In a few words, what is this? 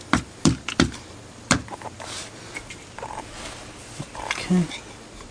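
fluid bottle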